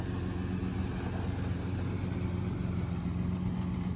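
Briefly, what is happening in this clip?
1999 GMC Safari van's 4.3-litre V6 engine running steadily.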